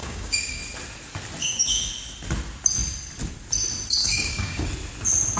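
Indoor football in a sports hall: players' shoes squeaking sharply on the hall floor several times, over low thuds of running feet and the ball.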